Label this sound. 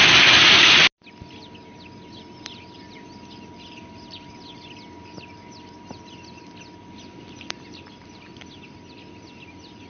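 birds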